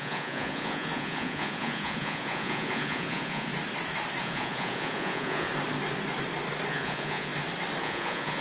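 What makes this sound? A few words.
model train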